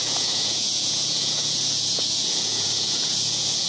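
Steady, high-pitched insect chorus buzzing without a break, with one faint tick about two seconds in.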